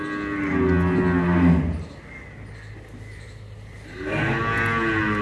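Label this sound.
cow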